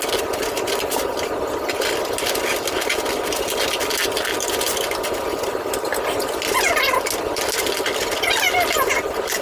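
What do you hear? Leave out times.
Stiff cardboard 3D puzzle pieces being handled and slotted together: scattered small clicks and taps, with short squeaks and rubbing as the pieces are pushed into place.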